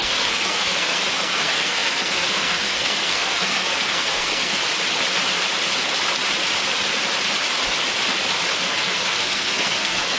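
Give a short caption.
Waterfall: water pouring steadily over the upper drop of the falls, a constant even rush with no breaks or changes.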